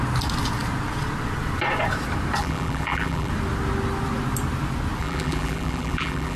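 A few light, scattered clicks and taps from handling the glass vanilla bottle and a metal spoon, with the sharpest click about one and a half seconds in and another near the end.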